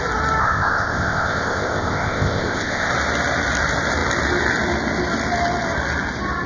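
Model train rolling past on track: a steady rushing of wheels and motor with a few faint, brief squeals, fading near the end as it moves away.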